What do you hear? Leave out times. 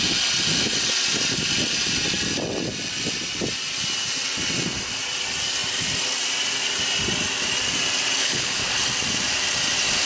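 Suction fan of a small wall-climbing robot running steadily with a high jet-like whine, its pitch shifting a little early on. Irregular low rumbles come and go beneath it.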